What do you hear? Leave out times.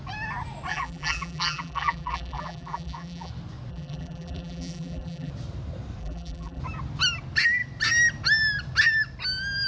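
Newborn puppies whining and squealing in rapid, high-pitched cries.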